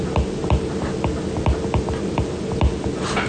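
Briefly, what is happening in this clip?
Stylus tapping and ticking on a tablet's screen during handwriting.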